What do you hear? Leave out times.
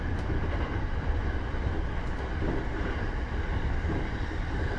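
Electric commuter train running steadily at speed, heard from the driver's cab: a constant rumble of wheels on rail with a steady whine over it.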